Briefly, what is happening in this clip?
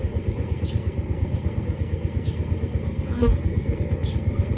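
Outdoor riverside ambience: a steady low rumbling flutter of wind on the microphone.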